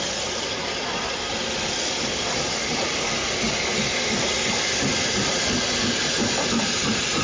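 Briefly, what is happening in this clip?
Southern Railway S15 class steam locomotive No. 847 running past at close range with steam hissing.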